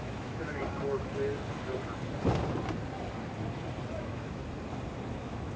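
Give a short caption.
Steady low engine idle.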